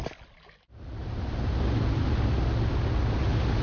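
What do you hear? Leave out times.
Bass boat running across open lake water.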